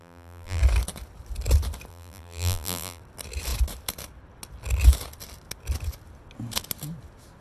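Steel knife scraping in short, sharp strokes, about one a second, at a tinder bundle of big leaf maple shavings.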